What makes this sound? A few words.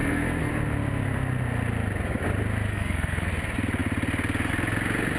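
ATV engine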